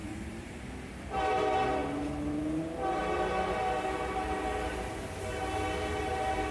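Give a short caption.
CSX freight locomotive's air horn, several tones sounding together, blowing for a grade crossing.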